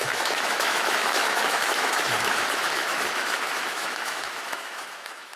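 Audience applauding, a dense patter of many hands clapping that starts at once and fades out near the end.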